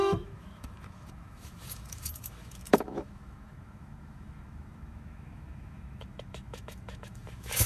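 Car keys jangling and clicking, with one sharp click about two and a half seconds in and a quick run of clicks near the end, over a low steady hum.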